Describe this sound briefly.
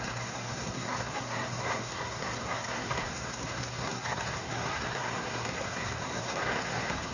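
Brazing torch flame hissing steadily at a copper refrigerant-line joint on an air-conditioner condensing unit's service valve, louder in stretches as the flame is worked on the joint, with a steady low hum underneath.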